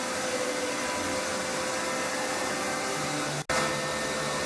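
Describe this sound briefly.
Asquith Butler CNC horizontal boring mill's spindle driving an end mill through timber: a loud, steady machining noise with a constant whine.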